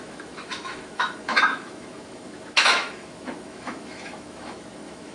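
Glass jars and metal lids being handled on a counter: scattered light clicks and knocks, with a sharper clink about two and a half seconds in.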